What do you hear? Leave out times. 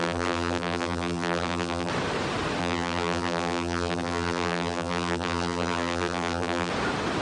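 Steady rush of a waterfall, white water pouring over wide rock ledges, an even roar at constant level with no breaks.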